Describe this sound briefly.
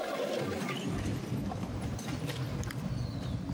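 Wind rumble and road noise picked up while riding a scooter along a street.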